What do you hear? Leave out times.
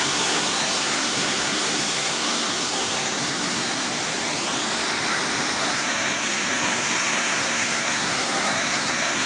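Waterfall pouring steadily into a rock pool: a continuous, even rush of falling water.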